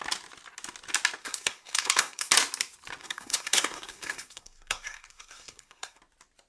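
Stiff plastic blister packaging crackling and clicking as it is pulled apart by hand, the clicks thinning and fading near the end.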